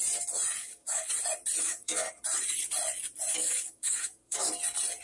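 A utensil scraping and stirring in a cast-iron skillet as eggs are scrambled, in quick repeated strokes about three a second.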